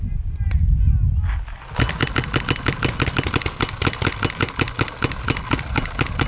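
Low wind rumble on the microphone, then, about one and a half seconds in, a paintball marker starts firing a rapid, steady string of shots, about nine a second, that keeps going.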